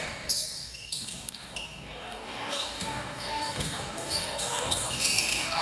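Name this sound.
basketball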